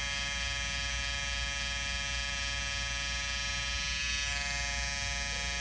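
Wahl Peanut electric clipper buzzing steadily, its blade worked against machine-embroidery stitches to cut them out.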